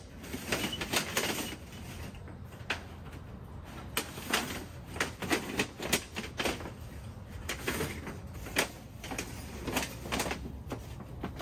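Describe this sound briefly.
A thin rolled titanium stovepipe sheet being unfurled, formed into a pipe and handled around a small titanium wood stove: a long run of irregular crinkles, clicks and light metallic rattles.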